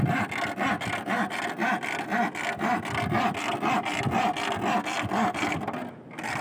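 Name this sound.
metal scraping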